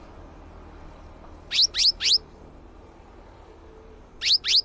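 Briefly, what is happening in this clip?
Cinereous tit singing loudly.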